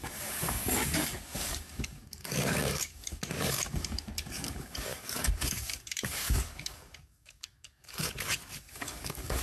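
Cardboard boxes being shifted and rubbed against each other inside a larger shipping box, with scrapes and clicks, and a box cutter slicing the packing tape on a small box.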